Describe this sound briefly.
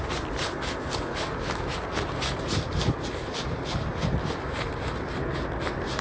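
Footsteps and rustling of someone walking through grass.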